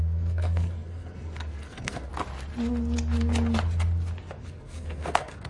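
Clear plastic sleeves and sticker sheets of a ring-bound sticker album being handled and turned, giving scattered soft crinkles and clicks. A brief hummed sound comes about two and a half seconds in, over a steady low hum.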